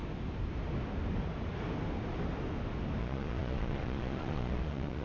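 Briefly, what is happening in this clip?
Storm surf breaking and washing up a sandy beach in a steady, loud rush, with wind buffeting the microphone.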